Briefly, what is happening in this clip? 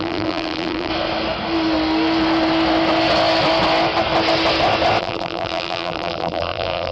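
BMW E36 3 Series engine held at high revs, steady in pitch, while the rear tyres spin and smoke in a burnout, over a broad hiss of spinning rubber.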